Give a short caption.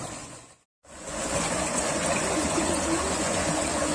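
Fast water rushing through a narrow concrete irrigation channel, a steady wash of flowing water.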